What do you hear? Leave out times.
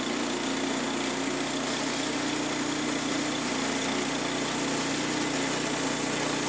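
Portable bandsaw mill's gas engine running steadily as the band blade cuts through a balsam fir log.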